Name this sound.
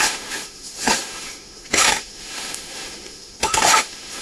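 hand tool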